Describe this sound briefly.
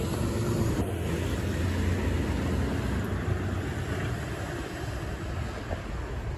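Heavy diesel trucks in road traffic.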